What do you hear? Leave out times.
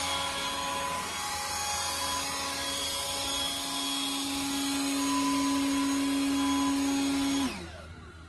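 Handheld cordless leaf blower running with a steady high whine, getting louder and quieter as it is swung around.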